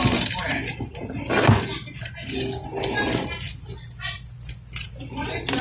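Short, irregular scratching and scraping on a plastic tub, with one sharp tap about one and a half seconds in.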